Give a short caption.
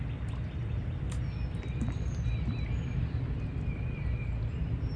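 Outdoor ambience of steady low rumble with small birds chirping throughout.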